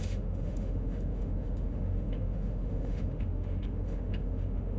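A bite into a toasted grilled mac and cheese sandwich right at the start, then quiet chewing with small faint crunches. Under it runs the steady low hum of the car cabin.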